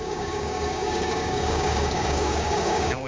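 Starship SN15's Raptor rocket engines lighting for the landing burn, heard on the SpaceX webcast audio as a loud, steady rushing roar with a low rumble beneath, starting about a third of half a second in. A voice begins near the end.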